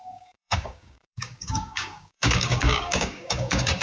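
Typing on a computer keyboard: quick runs of key clicks, scattered at first and then a dense run in the second half.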